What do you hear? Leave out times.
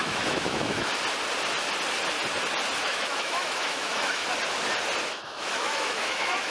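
Wave pool's machine-made waves rushing and breaking in a steady, surf-like wash of water, with the voices of many bathers mixed in.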